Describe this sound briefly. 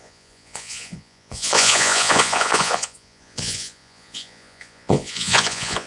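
Handling noise from a phone held close: several short bursts of rustling and scraping.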